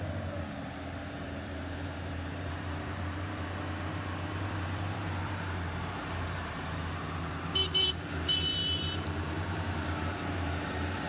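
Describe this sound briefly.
Heavy truck diesel engine running slowly under load with a deep, steady throb, growing louder as the truck hauling a heavy multi-axle trailer draws near.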